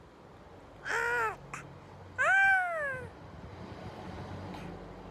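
A toddler squealing twice: a short high-pitched cry about a second in, then a louder, longer one that rises and falls in pitch.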